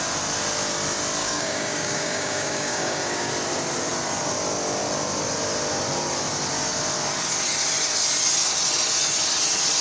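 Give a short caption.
Snack-production line machinery running: a steady, loud drone of motors with many steady tones.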